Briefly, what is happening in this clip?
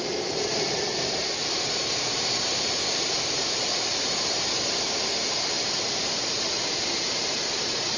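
Turbofan engines of large jet airliners, an Airbus A340 and a Boeing 767, running on the ground: a steady high whine over a broad rushing noise, with a lower hum that swells and fades several times.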